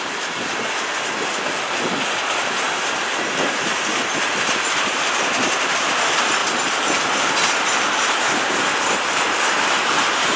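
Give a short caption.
Freight train's tank cars and covered hopper cars rolling past, steel wheels clacking over the rail joints over a steady rumble and hiss.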